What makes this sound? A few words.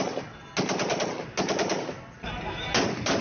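machine gun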